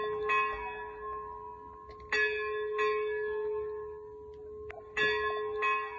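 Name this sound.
church bell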